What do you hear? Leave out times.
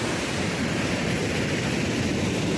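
Black Sea surf breaking and washing up a pebble beach.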